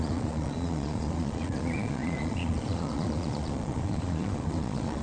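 Steady low outdoor rumble with faint small birds chirping, including a short rapid high trill around the middle.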